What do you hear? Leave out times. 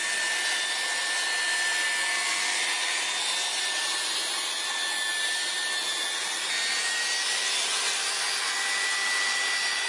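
Hand-held electric orbital tool running against a car's painted bodywork.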